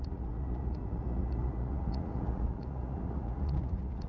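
Inside the cabin of a 2001 Ford Explorer on the move: steady low engine and tyre rumble with a faint high-pitched whine in it. The owner calls this a higher-pitched whirring or whining that changes with road speed; he is still hunting its cause, suspecting the front end or the transmission.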